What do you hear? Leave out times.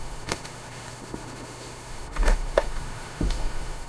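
A handful of faint, scattered clicks and taps from trading cards and foil packs being handled.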